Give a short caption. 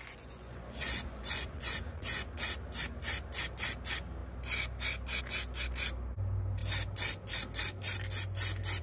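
A sponge scrubbing the metal body of a diecast model VW T1 bus, a soft rubbing noise.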